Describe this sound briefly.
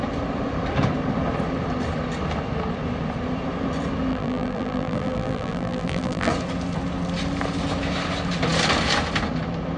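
Hyundai 210LC crawler excavator's diesel engine running steadily with a constant hum. Several sudden clattering crashes of rock and soil hit the steel dump-truck bed.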